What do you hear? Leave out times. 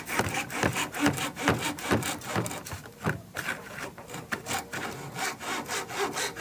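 Hacksaw cutting through a sheet of 3 mm caobilla plywood in quick back-and-forth strokes.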